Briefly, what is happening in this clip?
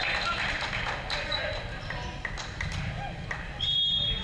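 Indoor volleyball play in a large, echoing gym: players' voices calling across the court, sharp hits and bounces of the volleyball, and short high squeaks from sneakers on the sport court, recurring throughout.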